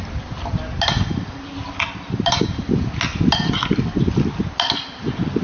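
Metal spoon tossing a dressed octopus salad in a ceramic bowl: wet squishing of the sauced food, with about six sharp clinks of the spoon against the bowl.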